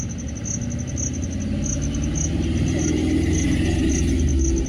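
A low vehicle rumble swells about three seconds in and drops off near the end, like a vehicle passing on the road. Under it runs a steady, fast, high-pitched insect chirping.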